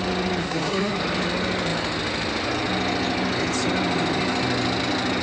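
Kelotok river boat's engine running steadily under way, a dense, loud mechanical drone with a fast, even low pulse.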